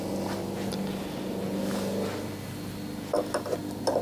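A few light clicks and knocks near the end as a wooden fretboard is shifted and set down on a guitar body. Before that there is a steady low hum that fades out about halfway.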